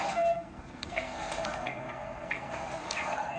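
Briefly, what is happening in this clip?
Toy remote-control car running across a tiled floor: a high, wavering whir with a few short breaks as it stops and sets off again.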